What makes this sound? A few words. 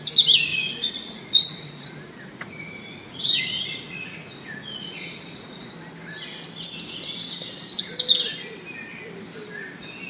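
bird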